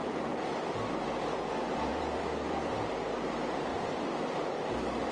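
EMU3000 electric multiple-unit express train running through the station without stopping: a steady, loud rush of wheels on rails as the cars go by.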